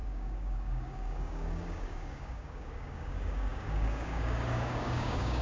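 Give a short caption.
A motor vehicle driving past: a low engine rumble throughout.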